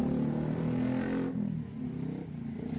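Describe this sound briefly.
Motor vehicle engine running and revving in road traffic, its pitch rising and falling several times.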